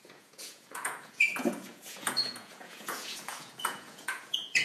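Table tennis rally: the ball clicking off rubber paddles and pinging on a Stiga Expert table in quick, irregular succession, about two to three hits a second.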